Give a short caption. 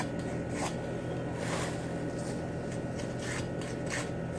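A manual pole pruner cutting and scraping at palm fronds overhead, heard as irregular clicks and scrapes, over a steady mechanical hum.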